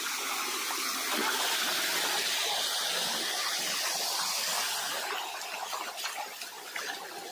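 Flowing water of a stream or waterfall: a steady hiss that grows fainter over the last couple of seconds.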